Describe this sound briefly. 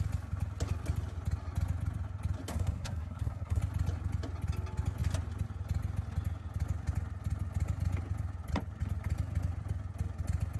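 Crawfish boat's engine running with a steady low drone, with irregular clatter of crawfish being shaken out of a wire trap onto a metal sorting table.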